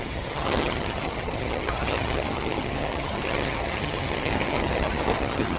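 Small waves washing and splashing against the jetty's rock blocks, with wind buffeting the microphone.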